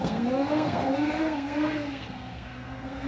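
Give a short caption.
Audi Sport quattro S1 rally car's turbocharged five-cylinder engine revving hard, its note rising and falling several times.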